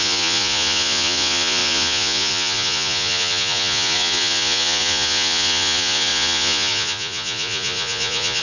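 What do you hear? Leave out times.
A 1948 Singer 15-91 sewing machine running at speed on its direct-drive potted motor, its needle bar cycling in a fast, even clatter.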